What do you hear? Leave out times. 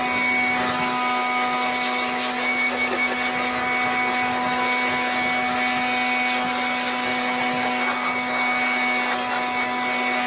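Handheld Bosch electric blower running at a steady high speed, a constant motor whine with rushing air, blowing caked dirt out of a lawn mower's motor housing.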